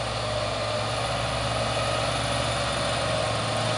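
Diesel engine of a Hino trailer truck laden with heavy equipment, running with a steady low hum.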